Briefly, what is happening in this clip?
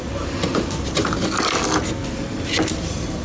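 Irregular small clicks and taps of thin dry twigs being handled and pressed down onto a thin wooden board.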